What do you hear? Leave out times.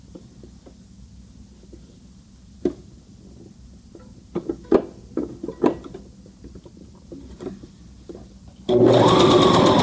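Scattered light clicks and taps.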